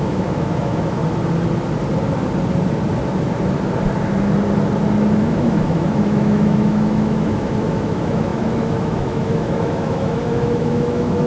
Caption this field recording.
The ambiance of deep night, silent city noise, some (drunk?) french men approaching under the building passage and proceeding further in the distance. Nice morphing of ambiance from the distance, under the passage, echoes in the square. Recorded with Zoom H4